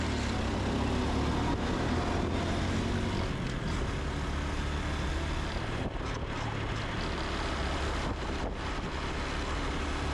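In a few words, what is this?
motorcycle engine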